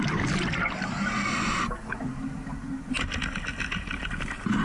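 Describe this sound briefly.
Scuba regulator exhaust bubbles heard underwater.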